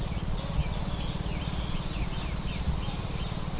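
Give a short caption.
Forest ambience: a steady low rumble under many quick bird chirps.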